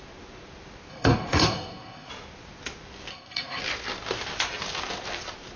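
Two sharp knocks about a second in, the loudest sounds, followed by the crinkly rustle and small snaps of black disposable gloves being pulled on.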